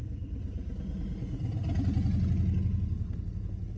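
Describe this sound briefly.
Low, steady rumble of a car's engine and road noise heard from inside the cabin in slow traffic on a wet road.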